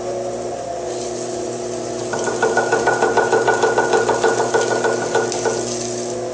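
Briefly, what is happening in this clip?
Electric potter's wheel motor humming steadily.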